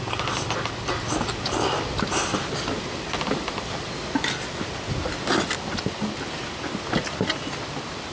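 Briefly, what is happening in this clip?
Utensils clicking and clattering against plates during eating, in scattered sharp clicks.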